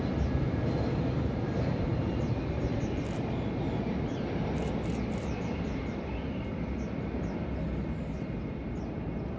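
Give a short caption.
Boeing 777-300ER's GE90 turbofan engines running at low thrust as the jet rolls slowly on the runway.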